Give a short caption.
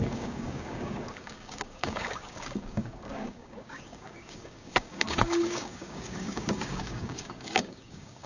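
Canoe being paddled up a narrow, reedy creek: paddle strokes and water splashing, with irregular knocks against the hull.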